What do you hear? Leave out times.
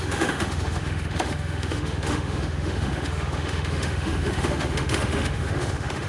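Scooter engine running under way over a rough, stony dirt road, a steady low drone with rattling and knocking from the bumps.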